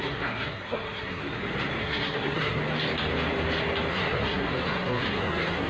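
Elliptical cross-trainer in use: a steady mechanical hum with a run of repeated clicks as the pedals and handlebars cycle. It gets louder about two seconds in.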